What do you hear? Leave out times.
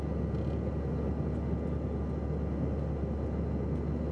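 Steady cabin noise of a Bombardier CRJ700 in flight on approach: a dense rumble of airflow and its rear-mounted General Electric CF34 turbofans, with a thin steady whine above it.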